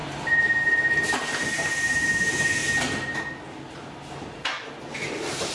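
Stockholm Metro C14 train's door-closing warning: one steady high-pitched tone held for about three seconds, followed a second later by a sharp knock as the sliding doors shut.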